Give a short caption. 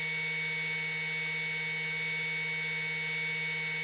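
O.S. brushless electric motor, running without a propeller, starting up on its timer.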